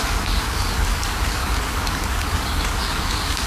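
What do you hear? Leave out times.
Steady hiss of diced onions, peppers and tomatoes frying in oil in a steel pot.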